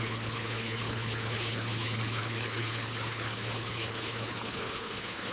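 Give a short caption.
Steady hum and rush of air from a New York City subway train standing at an underground platform, its air conditioning and auxiliary equipment running.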